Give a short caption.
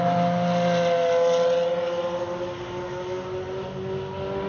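Ferrari F430 Challenge's V8 racing engine pulling hard away along the circuit.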